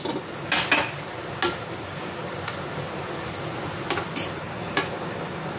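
Kitchen utensils clinking and knocking against a kadai as butter is worked into the oil: a few sharp clinks in the first two seconds and two more near the end, over a faint steady hiss.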